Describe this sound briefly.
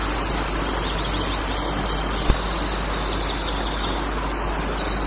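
Chorus of cicadas in a steady, high-pitched drone.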